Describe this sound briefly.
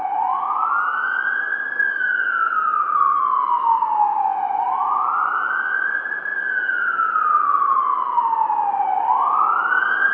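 Emergency-vehicle siren in wail mode.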